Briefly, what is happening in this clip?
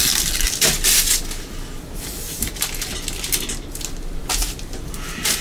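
Scattered light clicks and rustling of a trading card and a clear plastic card case being handled.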